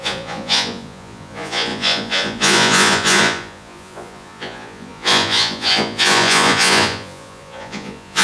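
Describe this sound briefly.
Irregular clicks, knocks and scrapes of hand work on a birch cabinet as hardware is fitted to its side with a screwdriver and the cabinet is handled, coming in short clusters of sharp sounds.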